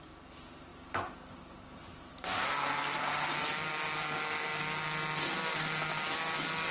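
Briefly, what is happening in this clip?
Electric hand blender running in a bowl of curd.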